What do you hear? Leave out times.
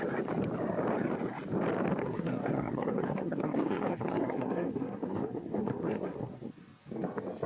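Two huskies vocalizing as they play together, a near-continuous run of grumbling dog sounds with a few louder calls.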